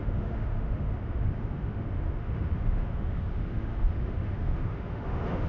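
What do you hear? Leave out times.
Outboard motor on a small inflatable dinghy running at speed, a steady engine hum over wind rumble on the microphone.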